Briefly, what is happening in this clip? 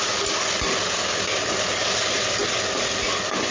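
A ground coriander, cumin, garlic and ginger masala paste, with green chillies, sizzling in hot oil in a steel pressure cooker. A steel ladle stirs and scrapes through it, with a few sharp clicks against the pot.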